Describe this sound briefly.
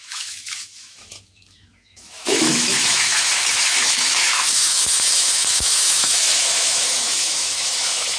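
A heavy knife chopping raw meat on a wooden block.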